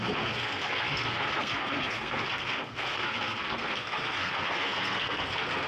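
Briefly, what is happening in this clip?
Heavy hail falling with rain: a loud, steady hiss full of dense ticking from many hailstones striking.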